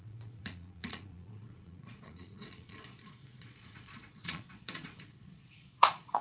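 Screwdriver clicking and scraping against the metal terminal screws of a duplex wall outlet, with wires and the outlet's metal strap knocking in the hand: a scatter of small clicks, with two sharper clicks close together late on.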